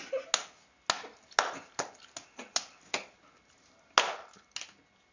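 Two people slapping their palms together in a hand-clapping game: a quick, uneven run of sharp hand slaps, roughly two a second.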